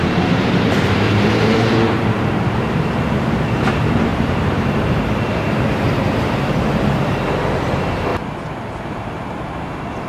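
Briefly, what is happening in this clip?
Road traffic noise: a steady rumble of passing vehicles.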